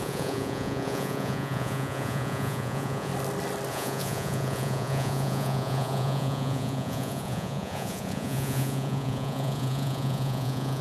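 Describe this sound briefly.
Small engines of lawn equipment running steadily, a walk-behind lawn mower together with a string trimmer, making one continuous drone.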